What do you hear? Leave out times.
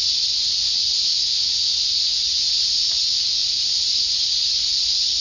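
Loud, steady chorus of cicadas: one unbroken high buzz with no pauses.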